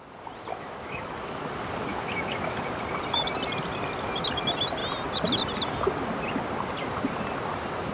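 Steady rush of flowing water that fades in over the first couple of seconds, with small birds chirping over it for a few seconds in the middle.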